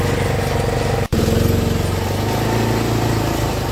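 Side-by-side UTV engine running at a steady pace while driving over snow, heard from on board. The sound cuts out for an instant about a second in, then carries on.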